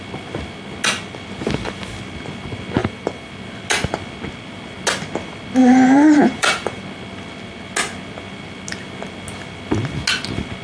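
Several sharp mouth clicks, a second or more apart, and a short hummed voice sound that rises and falls about five and a half seconds in.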